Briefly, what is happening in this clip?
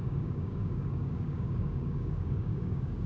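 Steady low road rumble inside a car's cabin while it drives at expressway speed: tyre, engine and wind noise.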